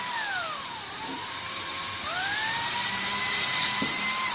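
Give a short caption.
Cordless drill boring a hole through PVC pipe.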